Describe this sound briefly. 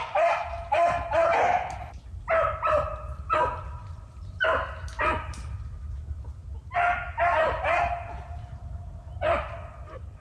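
Beagle pack baying while running a rabbit on its trail.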